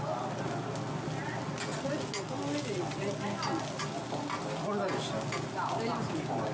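Bean sprouts and shredded cabbage sizzling on a hot teppanyaki griddle, with a string of sharp clicks and scrapes as a spatula turns them against the iron.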